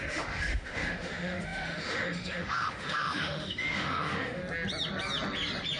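A flock of domestic geese and ducks calling: repeated short, nasal honks, the loudest coming twice just over two and a half seconds in, with a few higher chirps about four and a half seconds in.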